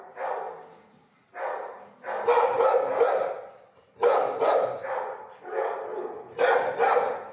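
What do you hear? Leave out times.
Shelter dogs in nearby kennels barking over and over, in quick runs of barks with short pauses in between.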